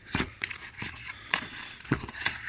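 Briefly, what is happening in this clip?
Irregular clicks, scrapes and rustles of a tight-fitting cardboard lid being worked loose from a box mod's retail box by hand.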